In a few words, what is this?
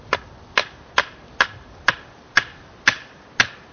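hand tool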